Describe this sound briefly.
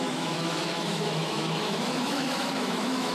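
Several large-scale RC cars' Zenoah petrol two-stroke engines running together in a race, each revving up and down so their pitches overlap and wander, echoing in a large hall.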